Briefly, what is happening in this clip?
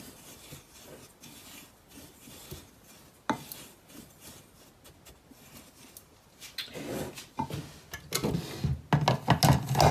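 Wooden spatula stirring and scraping a dry ground spice blend in a glass measuring jug, with scattered light clinks against the glass.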